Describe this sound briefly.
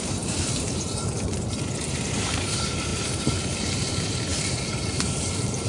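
Bacon sizzling in a frying pan: a steady crackling hiss.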